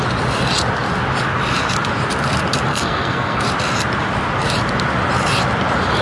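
Knife blade shaving curls off a wooden stick to make a feather stick, in repeated short scrapes about once a second, over a steady low hum.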